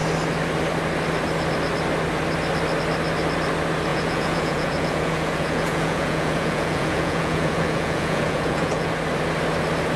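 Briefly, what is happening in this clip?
JR Kyushu KiHa 147 diesel railcar pulling into the station and stopping.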